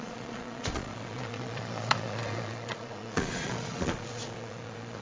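A wall oven opened and a baked pot pie pulled out with oven mitts: a few scattered knocks and clicks of the door, rack and dish over a steady low hum.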